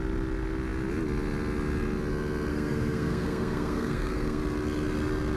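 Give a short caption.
Small-displacement motorcycle engine running steadily at cruising speed under the rider, with wind rushing past.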